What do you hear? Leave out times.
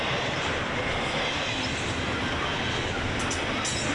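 Double-stack intermodal well cars rolling past close by: a loud, steady rumble of steel wheels on rail, with rapid clicks throughout.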